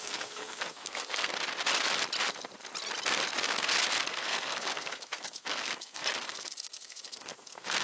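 Rustling and handling noises with scattered light metal clicks, as a gloved hand works loose and lifts out the engine steady bracket and thermostat housing parts.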